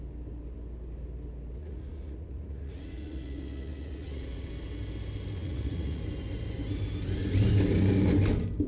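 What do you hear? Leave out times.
Cordless drill running with a steady whine while boring a hole up through the Jeep's sheet-metal floor.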